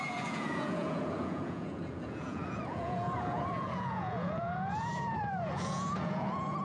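Shambhala steel hyper coaster train running along its track with a steady low rumble, riders screaming over it, several cries at once rising and falling in pitch.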